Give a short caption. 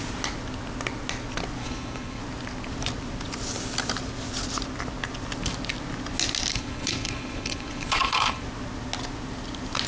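Cats pawing at treats in a plastic tub of water.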